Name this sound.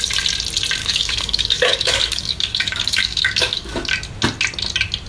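frying fat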